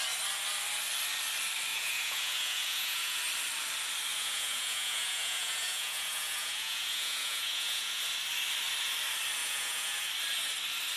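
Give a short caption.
Angle grinder with a flap disc running continuously, grinding the sharp cut edges of an old VW transmission bell housing smooth. The motor's whine wavers, dipping in pitch and recovering as the disc is pressed onto the metal.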